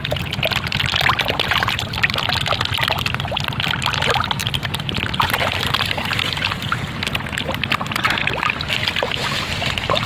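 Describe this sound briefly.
Small pond fish feeding on floating pellets at the surface: a dense, irregular run of small water pops and splashes as they take the food.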